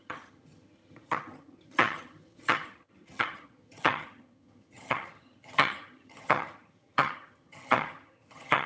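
Kitchen knife slicing through yellow onions and striking a wooden cutting board: about a dozen even cuts, roughly three every two seconds.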